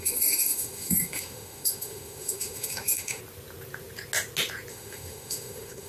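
Cat eating from a bowl: faint chewing with scattered small clicks and crackles, two sharp clicks close together about four and a half seconds in.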